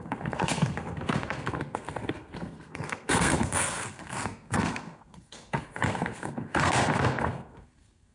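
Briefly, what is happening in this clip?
A cat scratching and pawing at a bag of cat food.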